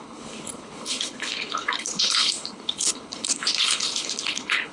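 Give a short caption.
Soft, wet reclaimed clay squelching as a hand digs into it and scoops it out of a bucket.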